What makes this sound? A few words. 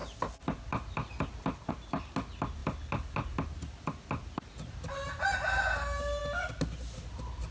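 cleaver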